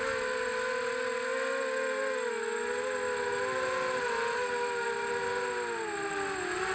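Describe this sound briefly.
Brushless motors and propellers of an FPV racing quadcopter, heard from its onboard camera, whining with a pitch that rises and falls continually as the throttle changes. A faint steady high tone runs under it.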